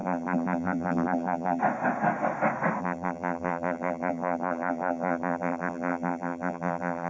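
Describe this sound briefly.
Steam locomotive working a passenger train.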